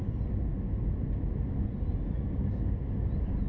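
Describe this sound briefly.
Steady airliner cabin noise inside an Airbus A319 on landing approach: a constant low rumble of the jet engines and rushing air, heard at a window seat beside the wing.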